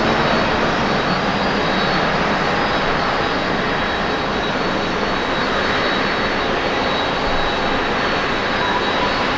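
Boeing 777-300ER's jet engines on final approach, a steady rushing hum with a faint high whine, with a brief bump about seven and a half seconds in.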